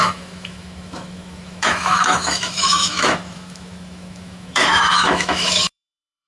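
Metal ladle stirring thick dal in a stainless-steel pot, scraping and clinking against the pot's sides. This comes in two short spells, about two seconds in and again about five seconds in, before the sound cuts off suddenly.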